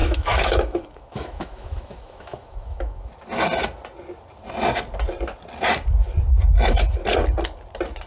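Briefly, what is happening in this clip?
Draw knife shaving an Osage orange bow stave in short scraping strokes that come in quick runs with brief pauses. Each stroke peels wood off the back of the stave down to a single growth ring.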